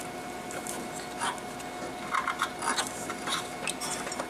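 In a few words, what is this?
computer parts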